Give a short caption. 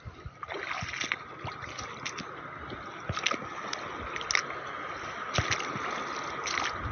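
Shallow seawater trickling and gurgling over a rocky reef flat, with scattered sharp clicks and small splashes and a faint steady high tone throughout.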